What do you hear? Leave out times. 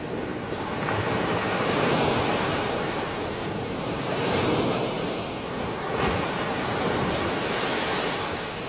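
Heavy, continuous rush of floodwater pouring from open dam spillway gates into a churning river, with wind buffeting the microphone.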